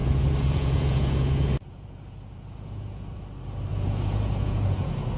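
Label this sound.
boat engine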